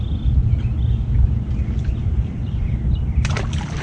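Uneven low rumble of wind and water at a microphone just above the water's surface, with a few faint bird calls. There is a short noisy burst about three and a half seconds in.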